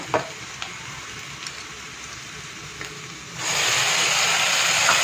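A few light clicks of a spatula in a pan of frying potatoes. About two-thirds of the way in, a sudden loud, steady sizzling starts as wet masala paste goes into the hot oil.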